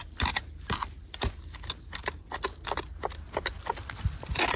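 A hand hoe chopping into red soil, sharp strikes about twice a second. The blows are loudest in the first second and a half, then lighter knocks and scrapes follow, with a cluster of blows near the end.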